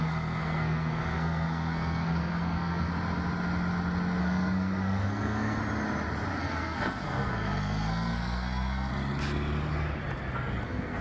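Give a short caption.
Diesel engine of a loaded tractor-trailer log truck pulling away, its pitch climbing slowly as it accelerates.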